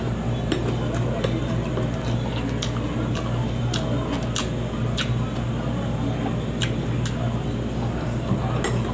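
Metal spoon clinking and scraping on a plate, about a dozen sharp, irregular clicks.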